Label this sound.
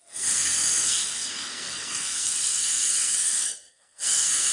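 rocket engine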